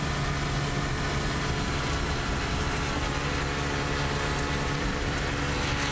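1956 Johnson Javelin 30 hp two-cylinder two-stroke outboard running steadily at wide-open throttle, around 4,500 rpm.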